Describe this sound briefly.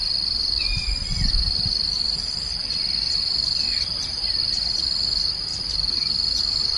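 Insects trilling in a high, thin, steady tone with short breaks.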